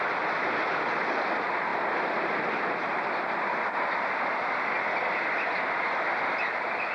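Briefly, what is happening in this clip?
Freight train of covered box wagons rolling past: a steady noise of steel wheels running on rail.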